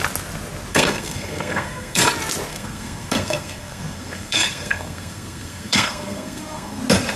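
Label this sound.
metal clinks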